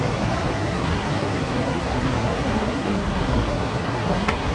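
Ocean surf: waves breaking and white water washing in, a steady rushing noise, with a faint click near the end.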